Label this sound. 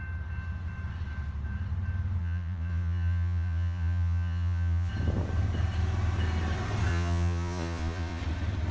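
freight train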